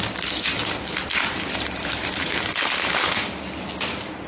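Crinkly plastic wrapping being crumpled and torn off a Zelfs crystal pod surprise egg by hand: a run of irregular crackles that is densest about three seconds in.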